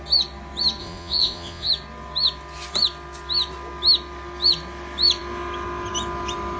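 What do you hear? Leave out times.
Newly hatched chicken chicks peeping loudly and continuously.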